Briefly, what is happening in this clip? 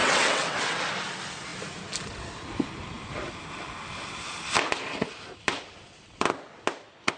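Large firecrackers exploding.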